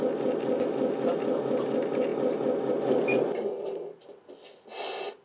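LESU 8x8 RC hydraulic truck running with a fast, steady mechanical buzz that cuts out about three and a half seconds in. A short half-second burst of noise follows about a second later, then a faint click.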